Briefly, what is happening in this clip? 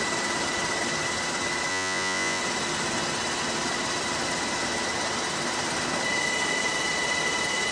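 MH-60S Seahawk helicopter's turbine engines running, a steady high whine over constant rushing engine and rotor noise.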